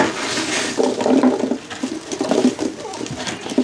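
Irregular rustling, light taps and a few sharper knocks as plastic tubs and packing are handled.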